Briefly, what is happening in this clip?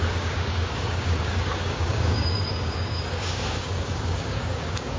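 Steady low rumble under an even wash of outdoor noise, with no clear events.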